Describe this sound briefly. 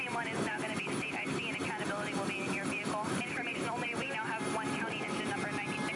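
Loud, steady roar of a fully involved building fire blended with running fire-ground engines.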